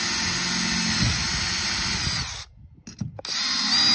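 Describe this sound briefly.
DeWalt Atomic 20V brushless cordless drill boring pilot holes, a little over 1/4 inch, through a fiberglass boat deck. It runs in about five separate bursts, stopping and starting between them, with a steady high motor whine.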